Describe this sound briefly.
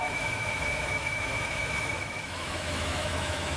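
Steam traction engine running.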